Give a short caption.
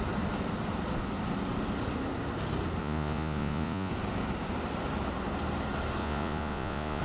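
Diesel engines of heavy earthmoving machines, a wheel loader and a crawler dozer, running steadily as they work dirt.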